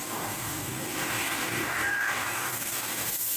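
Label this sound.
cat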